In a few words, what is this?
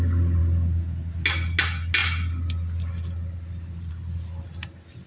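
motor hum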